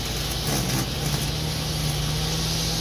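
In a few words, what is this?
grass trimmer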